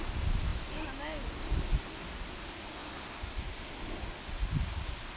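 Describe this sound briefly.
Steady outdoor wind noise on the microphone, with irregular low rumbles.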